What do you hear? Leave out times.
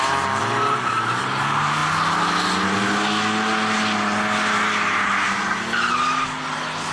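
BMW E36 drift cars sliding through corners, their engines revving up and down while the tyres squeal.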